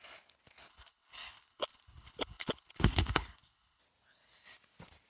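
Handling noise on a phone held on a trampoline: scattered faint rustles and clicks, with one loud burst of rustling and knocking about three seconds in.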